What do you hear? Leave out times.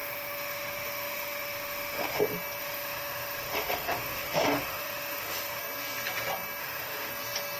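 Homage UPS/inverter running with a steady electrical hum and whine, with scattered clicks and knocks from its casing and parts being handled.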